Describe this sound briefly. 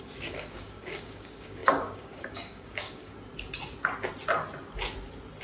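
People eating with chopsticks from rice bowls: quiet chewing and scattered soft clicks.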